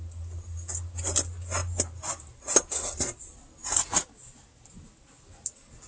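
Kittens moving about on paper and among plastic coin holders and stands, making a run of faint, crisp rustles and light taps. The loudest come about two and a half and three and a half seconds in, over a low hum that stops about one and a half seconds in.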